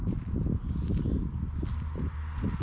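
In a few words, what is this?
footsteps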